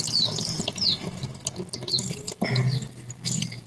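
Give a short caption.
Boiled bottle gourd greens squeezed by hand over a perforated aluminium colander, with water dripping and splattering onto the metal and small wet clicks.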